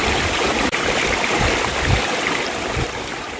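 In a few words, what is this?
water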